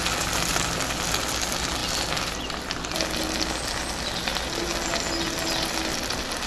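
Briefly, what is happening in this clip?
Masala frying and sizzling in hot oil in a non-stick kadhai while it is stirred with a silicone spatula.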